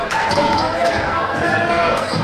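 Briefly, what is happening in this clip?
Basketball being dribbled on a hardwood gym floor, short sharp bounces echoing in the large hall, under continual shouting and chatter from players, coaches and spectators.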